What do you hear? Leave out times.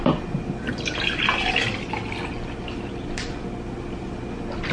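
Juice poured from a plastic jug into a plastic cup, with the clicks of the screw cap and small plastic knocks on the counter.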